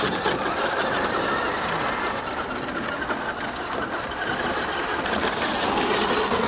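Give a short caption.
Radio-controlled trucks' electric motors and gear drivetrains whining as they race over a dirt track, the pitch rising and falling with the throttle.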